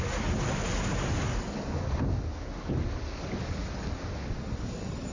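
Water rushing along a log flume channel around a floating log boat, with wind buffeting the boat-mounted microphone. Two sharp knocks come about one and a half and two and a half seconds in, under a second apart.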